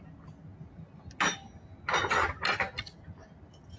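Cutlery clinking and scraping against a plate: one sharp clink about one and a half seconds in, then a quick cluster of three more around two to three seconds in.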